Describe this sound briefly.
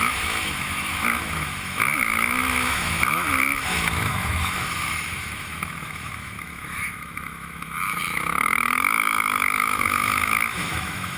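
Dirt bike engine heard from a helmet-mounted camera, revving hard and easing off again and again as the throttle is worked.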